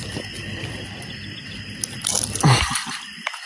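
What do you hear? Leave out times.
A largemouth bass being landed and handled at the water's edge, heard as scattered clicks and rustles of the lip grip, line and pliers.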